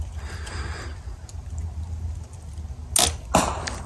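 A Bear Archery Royale youth compound bow is shot, the string let go by a Nock On Silverback back-tension release, with a sharp snap about three seconds in. A second sharp crack follows about a third of a second later, the arrow striking the target.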